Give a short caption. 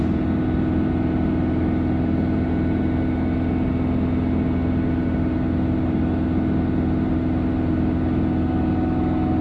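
Air compressor of an SNCF BB 7200-class electric locomotive running steadily with the locomotive at a standstill, a constant mechanical hum.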